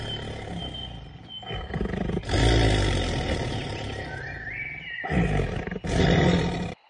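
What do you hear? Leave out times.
A run of animal-call clips.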